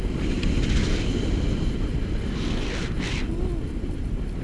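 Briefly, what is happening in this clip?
Wind buffeting the camera's microphone in flight under a tandem paraglider, a loud rumble that surges and eases.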